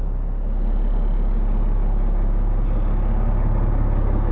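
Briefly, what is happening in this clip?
A large motor yacht's inboard engines idling at the dock.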